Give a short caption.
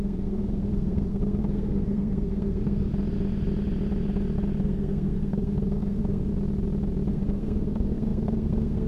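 Steady low rumble like road traffic, part of the soundtrack laid under the photo slideshow.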